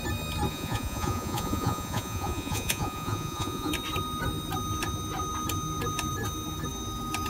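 Stepper motors of a homemade syringe-extruder 3D printer running as it prints: a faint steady high whine with light, irregular ticking.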